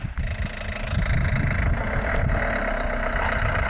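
A Renault Modus's engine running steadily at idle, with an irregular low rumble underneath.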